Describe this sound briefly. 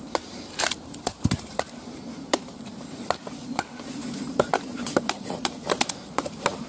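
A wooden baton repeatedly striking the spine of a Fallkniven Idun knife to split wood on a chopping stump.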